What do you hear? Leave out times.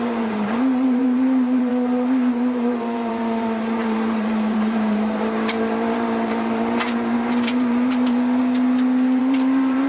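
Engine of a DC5 Honda Integra heard from inside the cabin, held at high revs on the track. The pitch stays high and fairly level.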